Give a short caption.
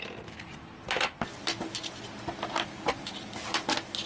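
Light, irregular clicks and taps of crisp baked macaron shells being picked up and set down on a metal baking tray and into a plastic container.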